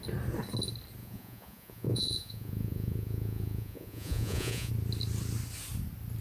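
Domestic cat purring, a low, steady rumble close to the microphone. A brief sharp sound cuts in about one and a half seconds in.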